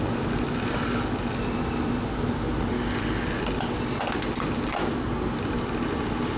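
The push-button switch of a battery LED wall light clicking a few times in quick succession about halfway through as it is pressed to turn the light off, over a steady low room hum.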